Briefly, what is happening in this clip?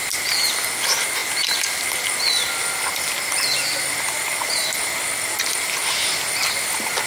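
Close-up eating sounds from a man eating roast chicken by hand: wet chewing and lip-smacking clicks, with a few louder tearing bursts. Under it runs a steady high drone of insects.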